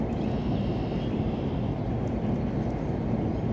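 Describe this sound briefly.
Fishing rod and reel during a cast.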